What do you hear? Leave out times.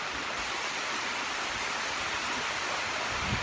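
Heavy rain shower pouring down onto lake water and a dock, a dense, steady hiss.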